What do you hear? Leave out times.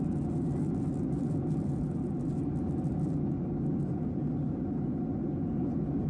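Steady cabin roar of a Boeing 737-800 at cruise altitude, heard inside the cabin: a low, even rumble of engine and airflow noise that does not change.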